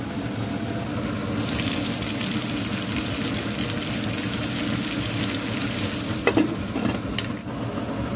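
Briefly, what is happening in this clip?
Lamb steaks frying in a pan.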